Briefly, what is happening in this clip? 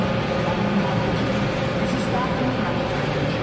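Busy railway station ambience: a steady wash of train and platform noise with indistinct voices, scattered clicks and a steady hum.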